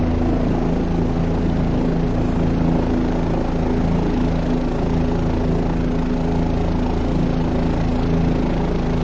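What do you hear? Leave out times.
Light helicopter with a two-blade main rotor running on the ground, its engine and rotor making a loud, steady noise.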